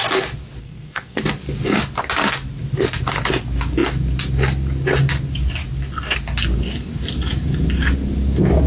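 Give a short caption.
A person biting and chewing crunchy rolled tortilla chips (Doritos Dinamita): a run of crisp, irregular crunches.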